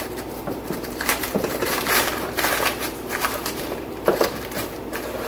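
Plastic cling wrap over a bowl crinkling faintly in irregular rustles as it is handled, with a couple of sharper crackles near the end.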